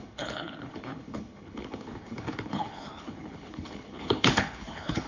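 Cardboard box being opened by hand: scattered creaks, scrapes and small clicks as the lid flap is pried up and pulled back, with a couple of sharper snaps about four seconds in.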